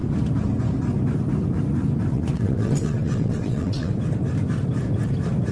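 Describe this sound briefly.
Forge furnace burning hard, a loud steady low rumble of the fire, with occasional faint clicks of metal.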